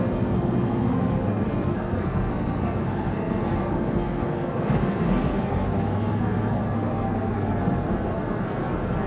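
Car driving on a paved road, heard from inside the cabin: a steady drone of engine and tyre noise.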